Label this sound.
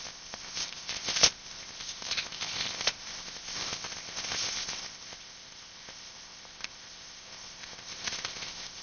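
footsteps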